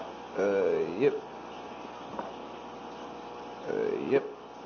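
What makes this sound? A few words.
whistling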